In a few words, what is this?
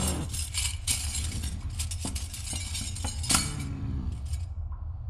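clinking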